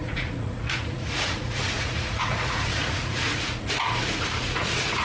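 Scattered light knocks and rustles from a plastic-wrapped washing machine being handled, over a steady low hum.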